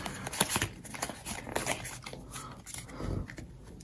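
Pokémon trading cards being handled and shuffled in the hands: faint sliding and rustling of card stock with light clicks, and a sharper click right at the start.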